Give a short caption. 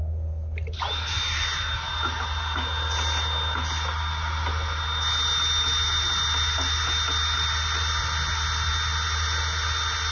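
Cordless drill spinning a paddle mixer in a five-gallon bucket of paver sealer, blending in granite gray colorant.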